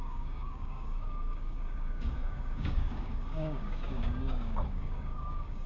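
Steady low engine rumble heard from inside a car waiting in traffic, with a short, sharp crash about two and a half seconds in as a vehicle knocks down a lamp post across the junction.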